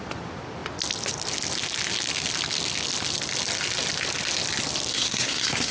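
Thin stream of water falling from a pipe outlet and splashing on pavement, with dripping. Fainter at first, then a sharp tick about a second in and steady splashing after it.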